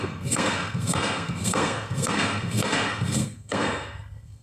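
Kitchen knife slicing a carrot into rounds on a plastic cutting board: about eight sharp knocks of the blade hitting the board, roughly two a second, stopping near the end.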